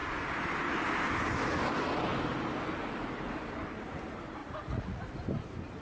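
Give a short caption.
A car driving past on the street.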